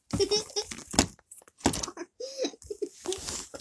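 Light clicks and taps of plastic play food and dishes being handled on a toy table, with a few brief voice sounds, one a short hum about two and a half seconds in.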